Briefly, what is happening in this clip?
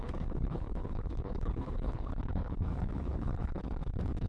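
Ambulance driving: a loud, steady rumble of engine and road noise heard from inside the cab, recorded so hot that it is overloaded.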